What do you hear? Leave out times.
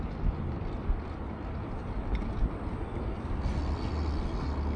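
Steady rushing noise of a BMX bike being ridden: wind on the microphone and tyre rumble.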